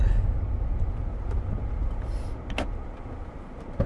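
Low engine and road rumble inside a Fiat 500's cabin, dying away about halfway through as the car slows to a stop. A single sharp click comes just before the three-second mark.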